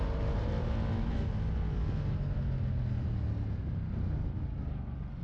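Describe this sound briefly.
Ducati Diavel's V-twin engine running under way.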